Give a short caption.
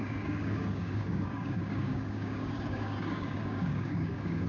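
Outboard motor running steadily at low speed, a constant low hum pushing the boat slowly along.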